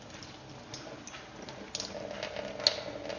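Water running from a sink tap and splashing as a soaped paintbrush is rinsed under it. It is faint at first and grows louder about two seconds in.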